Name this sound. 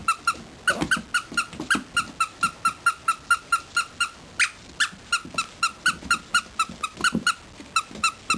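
squeaky toy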